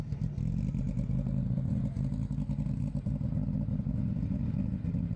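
GT3 race car's engine running steadily with a low, even note, without revving.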